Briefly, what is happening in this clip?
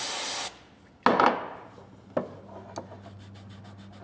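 An aerosol can of carburetor cleaner spraying in one short, loud hiss.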